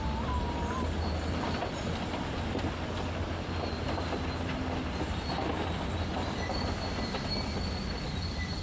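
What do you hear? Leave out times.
Heavy diesel earthmoving machinery working, its engine running steadily under dense metallic clanking and a thin high squeal.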